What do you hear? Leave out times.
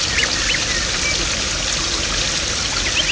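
Water in a garden pond rushing and splashing steadily, with small birds twittering over it in short scattered chirps and an occasional sharp splash or click.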